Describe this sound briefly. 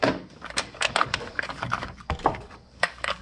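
Hand-tool work on the shift cables and cable bracket at a car's transmission: scattered metal clicks and knocks as the cable ends are pried off and parts handled.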